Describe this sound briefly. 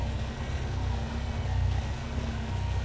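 Newly built 2332cc air-cooled VW flat-four with dual 44 Weber carburetors, running on an engine stand.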